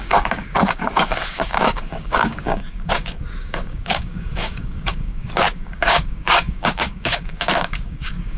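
A series of irregular sharp knocks and scrapes, about two to three a second, thinning out near the end.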